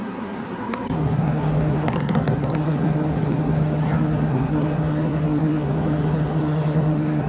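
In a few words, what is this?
ship horn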